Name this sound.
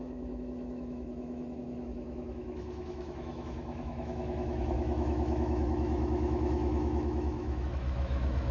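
car engine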